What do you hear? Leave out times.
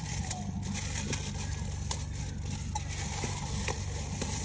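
A siren wailing, its pitch rising and falling slowly over and over, with a few sharp knocks of handling.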